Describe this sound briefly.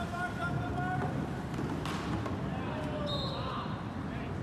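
Canoe polo players shouting to each other over a steady hiss of wind and water.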